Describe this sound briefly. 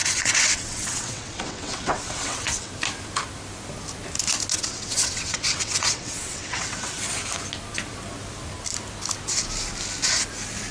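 Pages of a comic book being turned and smoothed flat by hand.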